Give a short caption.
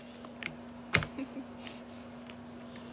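Handling knocks from the camera being bumped and shifted.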